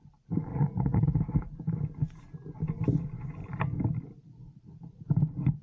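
Rough handling and rustling noise on a camera microphone as the camera and the airsoft rifle are moved through tall grass into an aiming position, with several sharp knocks over the last few seconds.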